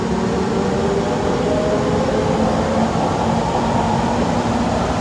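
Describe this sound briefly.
Kawasaki–Nippon Sharyo C151 metro train pulling away slowly in a tunnel, heard from inside the car. The traction motors' whine climbs gradually in pitch in several tones while the running rumble grows louder as speed builds. The uploader calls this a slow pickup.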